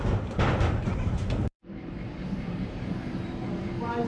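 Two heavy thuds on a wooden feeding platform, about half a second apart, with proboscis monkeys at the platform. After a brief dropout, a steady outdoor background noise follows.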